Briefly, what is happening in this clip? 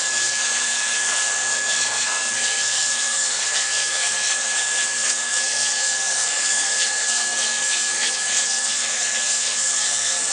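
Pet grooming dryer blowing steadily, with a constant high whine from its motor.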